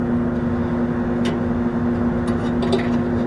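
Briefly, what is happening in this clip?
A steady machine hum with two pitched tones runs under scattered clicks and small knocks from hand work on air conditioner wiring and a cable strap.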